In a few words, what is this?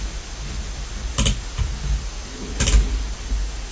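computer mouse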